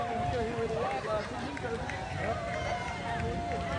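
People's voices talking at a street parade over a constant low rumble, with a held steady tone sounding at the start and again in the second half.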